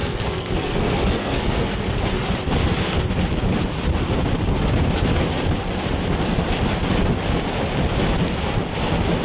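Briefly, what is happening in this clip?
Strong wind and heavy rain buffeting an outdoor webcam's microphone: a loud, steady rushing noise with no breaks.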